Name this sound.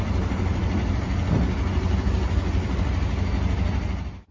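engine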